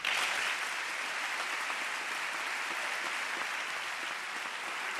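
Large audience applauding: a burst of clapping that starts suddenly and holds steady.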